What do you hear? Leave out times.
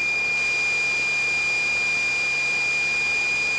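A steady, high-pitched tone holds at one pitch without wavering.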